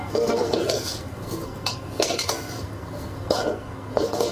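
Metal ladle clinking and scraping against a wok as oil is heated in it until it starts to smoke, several separate clinks with brief ringing. A steady low hum from the gas burner runs underneath.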